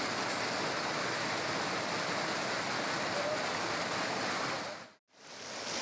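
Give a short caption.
Shallow rocky river rushing over stones in white-water rapids, a steady, loud wash of water.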